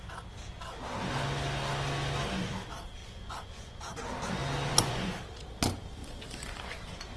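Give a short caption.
Scissors cutting through paper pattern sheets, a dry scraping crunch.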